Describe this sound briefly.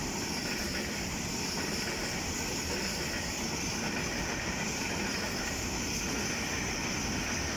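Freight train passing close by.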